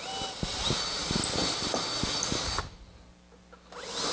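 Cordless drill boring a shank clearance hole through a plywood fence for a drywall screw. It runs for about two seconds, stops for about a second, then starts again near the end.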